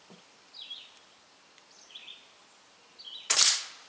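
Air rifle firing a single sharp shot about three and a half seconds in, with short bird chirps repeating several times before it.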